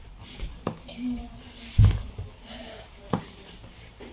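Silicone pop-it keyboard fidget toy having its bubbles pressed one at a time with a finger: a few soft separate pops about a second apart, the loudest one, about two seconds in, with a low thump.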